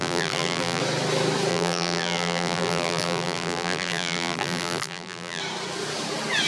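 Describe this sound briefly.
Outdoor background sound: a steady low hum with many short, high, falling chirps over it and a few sharp clicks.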